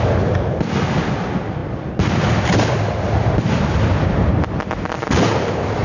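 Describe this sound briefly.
1.3G display fireworks going off in a dense barrage.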